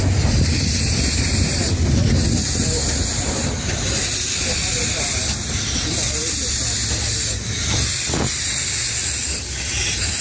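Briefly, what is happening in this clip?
Vintage 4-4-0 steam locomotive, Virginia & Truckee No. 22 "Inyo", hissing steam in repeated bursts over a low rumble beside its wooden coach.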